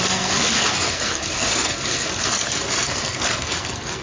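Plastic bag of pancit canton noodles crinkling as the noodles are shaken out into a stockpot, over a steady rushing noise.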